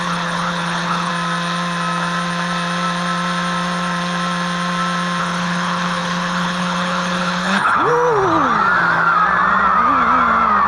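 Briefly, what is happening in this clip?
HobbyKing FPV250 quadcopter's brushless motors humming at a steady pitch while the quad sits upside down in the grass after a crash, heard through its onboard camera.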